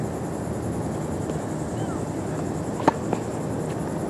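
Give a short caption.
A few short, sharp knocks of a tennis ball on a hard court or racket.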